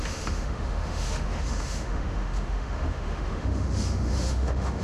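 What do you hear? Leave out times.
Sportfishing boat's engines running steadily in reverse, backing down on a hooked marlin. A run of short hissing swishes rides over the engine rumble.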